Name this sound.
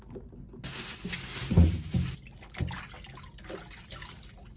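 sink water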